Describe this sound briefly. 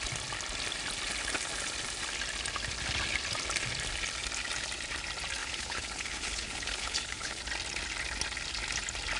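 Perilla-leaf battered chicken pieces sizzling and crackling steadily as they deep-fry in hot oil in a cast-iron cauldron, while a wire-mesh skimmer stirs and scoops them out with a few light knocks against the pot.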